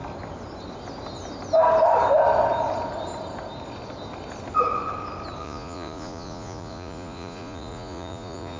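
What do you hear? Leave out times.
Bark-like animal calls, several in quick succession, coming in bouts.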